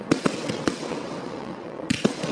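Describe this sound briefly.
Fireworks display: aerial shells and rising fountains going off without pause.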